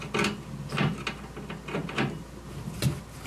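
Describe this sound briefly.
Screwdriver backing out the side screws of a Sony CDP-CX350 CD player's case: irregular small clicks, taps and scrapes of the tool in the screw heads, with rubbing and handling noise close to the microphone.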